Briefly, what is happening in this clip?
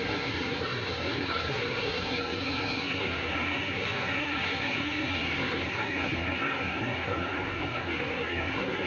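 Diesel passenger train running at speed, heard from inside the carriage: a steady engine drone under the noise of the wheels on the rails.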